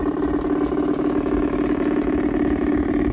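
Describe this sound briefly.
LGB side-rod diesel model locomotive running along garden-railway track with its passenger cars, giving a steady engine-like drone with a fast flutter.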